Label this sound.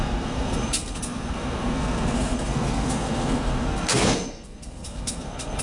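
gunshot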